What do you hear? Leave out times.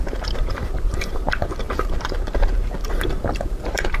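A person eating: a steady run of irregular bites, chewing and wet mouth noises as soft foods are bitten and chewed.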